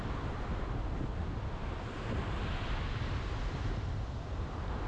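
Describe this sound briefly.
Strong storm wind buffeting the microphone with a steady low rumble, over heavy storm surf breaking on a beach.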